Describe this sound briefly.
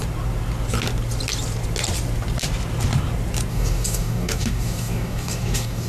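Clear rigid plastic card holders clicking and tapping against one another as a stack of cards is handled and sorted, scattered irregular clicks over a steady low hum.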